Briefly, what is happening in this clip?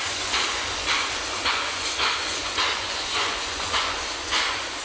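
Steam locomotive's whistle ends in a short blast.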